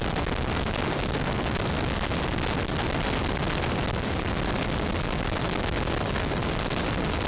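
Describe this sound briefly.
Honda CB400 motorcycle running steadily at road speed, with loud, constant wind rush on the microphone over the engine's drone.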